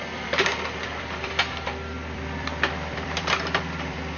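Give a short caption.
Kubota KX91-2 mini excavator's diesel engine running at a steady drone, with sharp scrapes and knocks from time to time as the bucket works through pit gravel.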